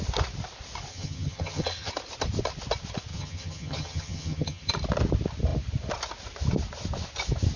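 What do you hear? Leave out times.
Dishes being washed by hand in a plastic basin: rubbing and scrubbing with many small clinks and knocks of crockery and cutlery.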